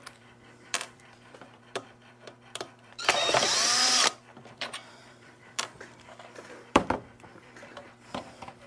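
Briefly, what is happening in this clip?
Cordless drill-driver backing screws out of a car audio unit.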